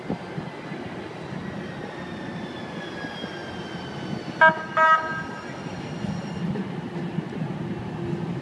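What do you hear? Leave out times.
San Diego Trolley light-rail train approaching and passing close by.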